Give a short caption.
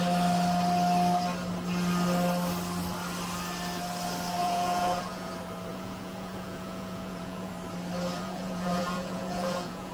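Genmitsu 4040 Pro CNC router cutting 3 mm plywood: the spindle runs with a steady hum under the rasp of the bit in the wood, while the stepper motors sound short steady tones that change as the axes move.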